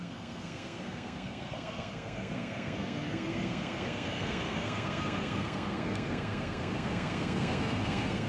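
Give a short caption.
Atlantic surf breaking over a rocky, boulder-strewn shore.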